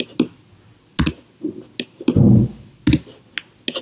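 Computer keyboard keys and mouse buttons clicking: about eight sharp, irregularly spaced clicks. A short low sound follows a little after two seconds in.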